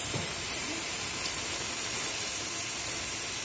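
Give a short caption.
Steady high-pitched hiss, even and unbroken, with a faint low hum beneath it.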